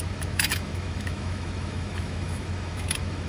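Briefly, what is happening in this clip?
A few light metallic clicks and rattles as collapsible cot legs are folded and slid into their storage bag, over a steady low hum.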